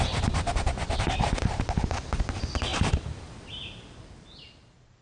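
Water-soluble coloured pencil tapping and scratching in quick, irregular short strokes on watercolour paper, stopping about three seconds in. A bird chirps twice after the strokes stop, and the sound then fades out.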